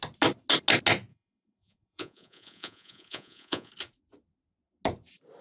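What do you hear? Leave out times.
Small magnetic balls clicking together as they are snapped into place one after another, in quick runs of sharp clicks with short pauses between.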